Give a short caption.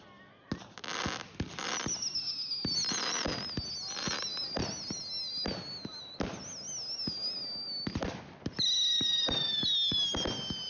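Fireworks display: a dense run of sharp bangs and crackles mixed with repeated whistling shells.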